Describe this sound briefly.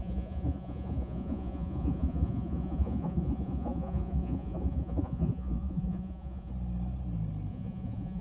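Bobcat S150 skid steer loader's diesel engine running under work.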